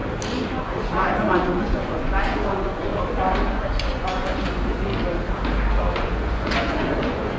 heiligenhaus, hauptstrasse, sparkasse
betrieb in der sparkassenhauptfiliale, morgens - kontoauszugdrucker, bankautomaten, papiere, schritte, stimmen
soundmap nrw: social ambiences/ listen to the people - in & outdoor nearfield recordings, listen to the people